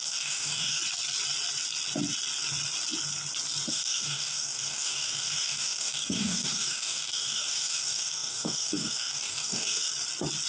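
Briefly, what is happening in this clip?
Chopped chilies, shallots and garlic sizzling in oil in a nonstick wok as the spice paste fries, stirred with a spatula.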